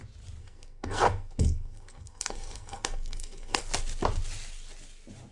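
Plastic shrink wrap being torn and crinkled off a sealed trading card box, with a few sharp rips about a second in and again around three and a half seconds in, and rustling between them.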